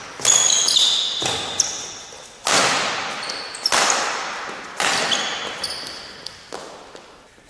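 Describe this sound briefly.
Badminton rally.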